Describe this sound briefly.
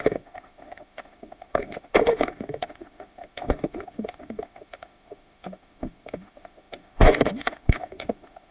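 Fish striking an underwater camera and its bait, heard through the camera housing as sharp knocks and cracks.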